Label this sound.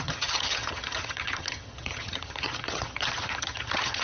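plastic bag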